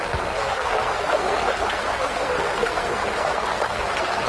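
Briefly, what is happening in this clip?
Steady rushing of flowing water.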